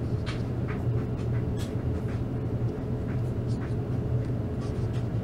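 Instax mini instant-film prints being shuffled and slid across one another in the hands: faint, scattered scratchy rustles, over a steady low hum.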